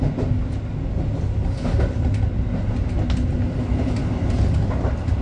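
Tobu 8000-series electric commuter train running along the track: a steady low rumble with scattered clicks of the wheels over rail joints. A steady hum sounds through the first four seconds or so.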